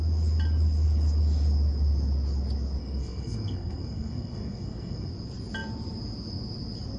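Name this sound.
clay carving tool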